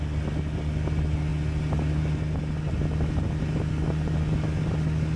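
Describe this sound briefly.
Small boat's motor running steadily as the boat moves across open water, with wind on the microphone.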